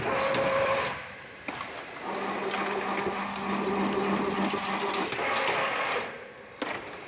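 Automatic chain link fence machine running, its drive humming steadily under a rapid mechanical clatter as it weaves wire mesh. The running sound drops away twice, about five seconds apart, for roughly a second each time, with a single sharp knock in each lull.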